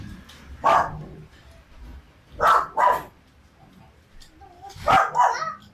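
A dog barking: one bark, then two quick pairs of barks.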